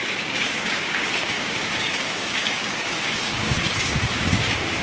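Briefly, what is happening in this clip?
Steady rain falling on a paved street and parked cars, an even hiss of drops throughout.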